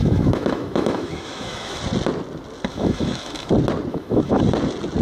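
Fireworks exploding in the air: a string of about eight sharp bangs at irregular intervals, several in quick pairs during the first second.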